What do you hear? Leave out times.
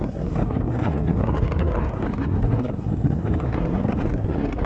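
Strong wind buffeting the microphone at the bow of a sailing yacht making over 9 knots, with the rush and splash of the hull cutting through choppy water beneath it.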